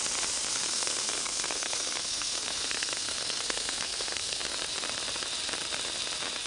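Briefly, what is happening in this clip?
Comet 'Feuerdrachen' hand fountain firework burning.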